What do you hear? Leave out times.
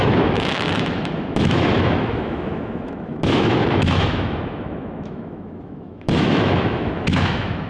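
Rack-fused consumer canister shells (Raccoon Fireworks Neon Skies) going off one after another, about two dozen sharp booms, each trailing off in a fading rumble. The spacing is irregular, and a quick run of several reports comes close together, where the rack chain-fires like a machine gun.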